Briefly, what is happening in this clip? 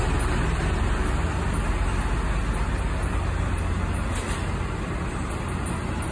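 Diesel engine of a large intercity bus running as the bus moves past close by.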